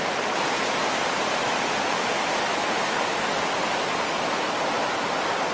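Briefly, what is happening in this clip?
Creek water rushing over rocks and small cascades, a steady rush that does not change.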